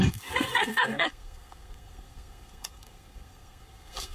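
A person's brief, excited vocal outburst with a pitch that swoops up and down, lasting about the first second. It gives way to a low, steady outdoor background with two faint clicks.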